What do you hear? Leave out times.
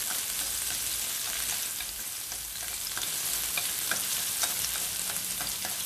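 Sliced shallots and garlic sizzling in hot oil in a metal wok while being stirred with wooden chopsticks.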